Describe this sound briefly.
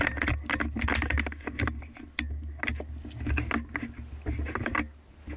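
Handling noise on a body-worn action camera: rapid, irregular clicks and knocks over a low rumble.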